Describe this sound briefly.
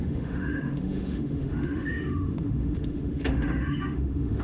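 Young kitten mewing.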